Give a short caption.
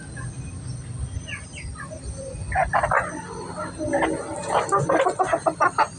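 Bantam chickens feeding on hard dirt ground: short clusters of quick pecking taps and soft clucks.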